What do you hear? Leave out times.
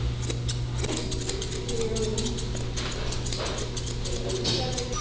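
Grooming scissors snipping through a Shih Tzu's long ear hair.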